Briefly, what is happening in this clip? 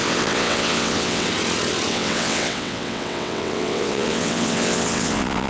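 Road traffic passing close by: a car and small motorcycles go past with a steady rush of engine and tyre noise.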